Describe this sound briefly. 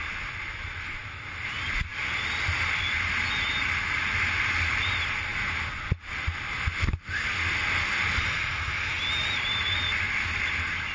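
Snowboard riding fast over packed snow: the board's base and edges hiss and scrape as it carves, while wind rushes and rumbles over the helmet camera's microphone. The noise cuts out for an instant a few times, with short knocks.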